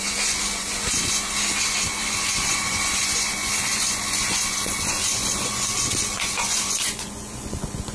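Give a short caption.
Small electric train motor in a LEGO locomotive whirring steadily as it circles a loop of plastic track, with frequent light clicks.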